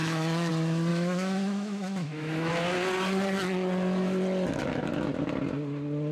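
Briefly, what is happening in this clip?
Hyundai i20 N Rally2 rally car driven flat out. Its turbocharged four-cylinder engine note climbs and drops again and again as it shifts gears and lifts for corners.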